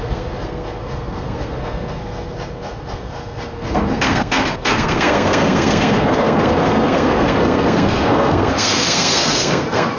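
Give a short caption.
A low engine hum.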